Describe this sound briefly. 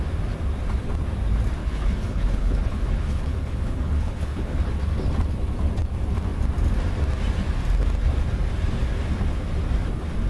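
ED9M electric train running along the line, heard from the driver's cab: a steady low rumble of wheels and running gear.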